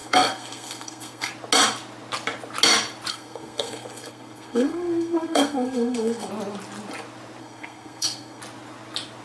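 Metal spoon clinking and scraping against a ceramic bowl while stirring and scooping black bean sauce through rice, with a few sharp clinks, the loudest about one and a half and two and a half seconds in.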